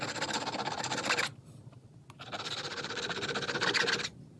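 Small needle file rasping on the steel locking lug of a Galil bolt in two runs of filing, the first about a second and a half long and the second about two seconds, with a short pause between. Metal is being taken off the lug so the bolt will lock up fully when force-matched.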